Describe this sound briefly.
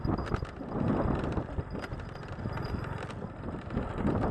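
Motorcycle riding along a rough village road, its engine running under wind noise and frequent knocks from road bumps on the handlebar-mounted camera.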